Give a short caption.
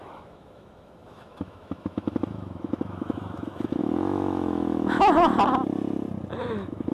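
Kawasaki D-Tracker 150's single-cylinder four-stroke engine under way.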